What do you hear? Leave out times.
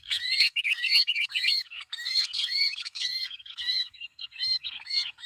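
Sooty-headed bulbul screaming in distress while held in the hand.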